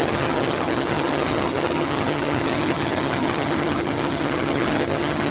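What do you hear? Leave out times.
Creek water rushing steadily over a small waterfall and through the shallows, an even, unbroken rushing noise.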